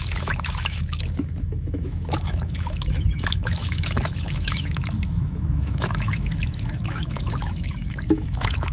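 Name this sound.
water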